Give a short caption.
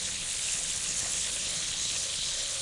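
Peeled prawns shallow-frying in hot oil in a pan.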